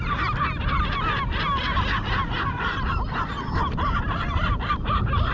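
A flock of birds calling without pause, many short overlapping cries, over a steady low rumble.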